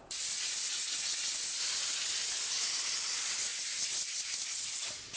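Compressed-air blow gun blasting out a tailgate latch mechanism with a loud, steady hiss. It starts about a third of a second in and stops near the end after one short last burst. The air carries water, which the mechanics take as a sign that the line's water separator needs servicing.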